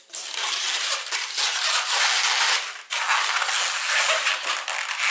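Inflated latex modelling balloon (a short piece of 260) being twisted into a small loop by hand, the latex rubbing against itself and the fingers in a steady rubbing noise that breaks off briefly about two and a half seconds in.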